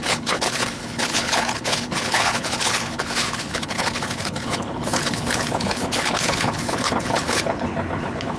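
Aluminum foil crinkling and crackling as it is crimped by hand around the rim of a baking dish, dying away about seven seconds in.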